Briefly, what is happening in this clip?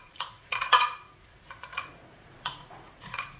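Steel ladle knocking and scraping against the inside of an aluminium pressure cooker as soft-boiled kidney beans are mashed with its back. The knocks come irregularly.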